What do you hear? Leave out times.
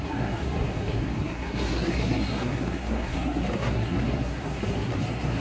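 Hyundai New Super Aerocity low-floor city bus idling at the kerb, a steady low engine hum.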